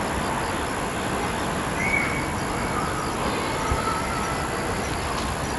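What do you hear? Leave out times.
Steady outdoor background noise.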